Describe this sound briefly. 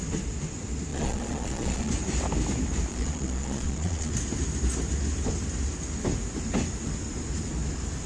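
Passenger train coaches running at speed, heard from an open coach door.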